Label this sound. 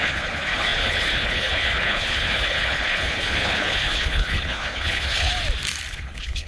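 skiing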